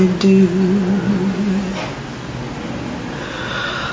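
A woman's unaccompanied voice holding a low, drawn-out note with a slow vibrato at the end of a phrase, fading out about halfway through.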